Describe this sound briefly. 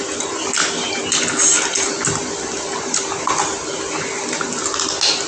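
Eating rice by hand.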